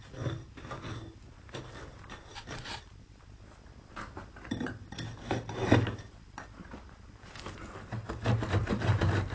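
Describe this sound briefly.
A hand tool scraping and raking through broken concrete rubble and sand, with irregular gritty scrapes and clinks of stone and metal, busiest in a few spells.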